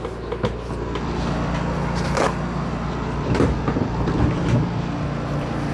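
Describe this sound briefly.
Paper towel being pulled and handled: a few short rustling and crinkling sounds.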